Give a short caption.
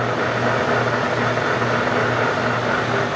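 Clausing Nardini MS-1440E engine lathe running with its chuck spinning: a steady machine hum with several held tones over a low, evenly pulsing rumble. A couple of faint clicks.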